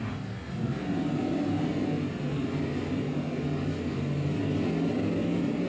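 Ultra4 4500-class off-road race car's engine running under load as it drives over rocks, its pitch rising and falling as the throttle changes.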